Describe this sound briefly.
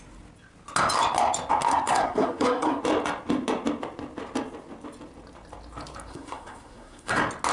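Dry white chalk crunching between the teeth at close range.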